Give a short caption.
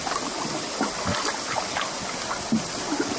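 Lake water lapping and splashing softly against the hull of a small boat moving along a shoreline, with scattered small splashes and a couple of sharp clicks.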